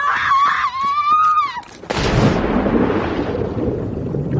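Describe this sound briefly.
A woman screaming wildly.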